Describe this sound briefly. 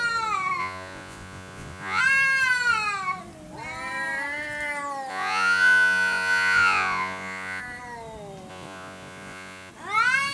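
Two cats, a brown tabby and a black cat, yowling at each other in a territorial standoff before a fight.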